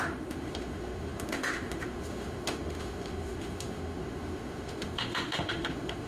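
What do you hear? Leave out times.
Scattered small clicks and taps of plastic spice jars and a metal measuring spoon handled over a glass bowl.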